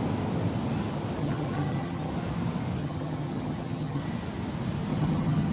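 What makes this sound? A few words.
jet aircraft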